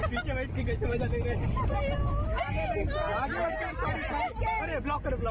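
Many voices talking over each other inside a moving van, with a steady low engine and road rumble underneath.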